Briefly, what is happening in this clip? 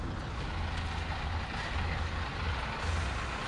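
Low, steady running of bus engines.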